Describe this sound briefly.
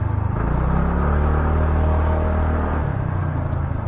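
Motorcycle engine running steadily while riding, its low note shifting a couple of times.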